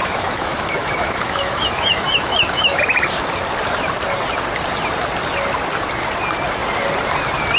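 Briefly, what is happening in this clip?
Forest ambience: steady running water, with birds chirping now and then and giving short, rapid trills several times.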